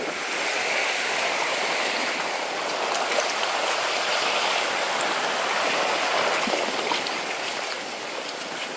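Steady, even outdoor rush of breeze and lagoon water, with a few faint light ticks.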